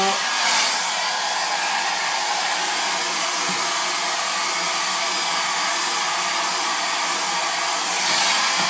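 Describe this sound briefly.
Hair dryer running steadily: a constant rushing blow with a faint motor hum underneath.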